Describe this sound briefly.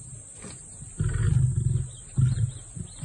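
Lion grunting.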